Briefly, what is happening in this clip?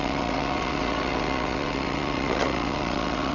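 Gas engine of an EastonMade hydraulic wood splitter running steadily at working speed.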